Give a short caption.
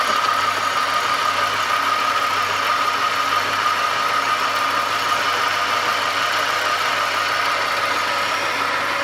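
BV20B-L bench lathe running under power with the carriage on leadscrew feed.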